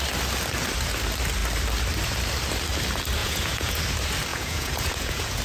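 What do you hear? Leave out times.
Steady rain falling on a tarp shelter and forest leaves, many separate drops tapping sharply over the hiss of the rain.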